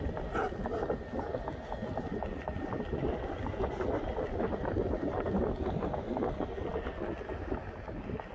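Wheels rolling over a concrete path: a steady rumble dotted with short clicks, with wind buffeting the microphone. The rumble grows louder near the end as the path reaches a footbridge.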